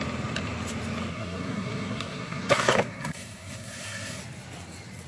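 A steady low mechanical hum, with a brief loud noise just before three seconds in, after which the hum quietens.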